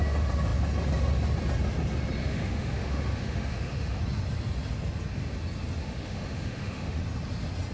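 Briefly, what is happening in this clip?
Freight train passing close by.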